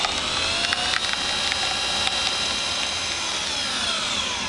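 Single-serve coffee machine running as it brews into a cup: a motor-like whine that rises in pitch about a second in, holds steady, then winds down near the end, with a few small clicks.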